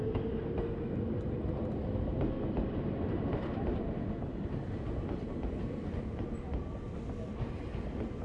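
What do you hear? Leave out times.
Electric train running through the station with wheel and rail rumble and clickety-clack.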